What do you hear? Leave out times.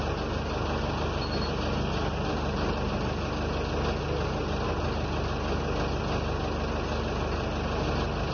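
City bus's diesel engine idling steadily, heard from inside the driver's cab while the bus stands in traffic.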